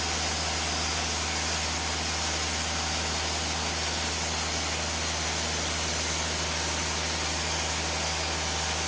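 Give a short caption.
TimberKing band sawmill running steadily under load, its engine and band blade cutting through a log, on a blade the operator reckons is probably on its last cut.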